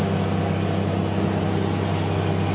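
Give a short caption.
Fishing trawler's inboard diesel engine running steadily with a low, even drone.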